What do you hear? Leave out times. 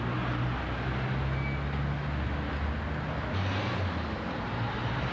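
Double-decker buses' diesel engines running and moving along a street, amid general traffic noise.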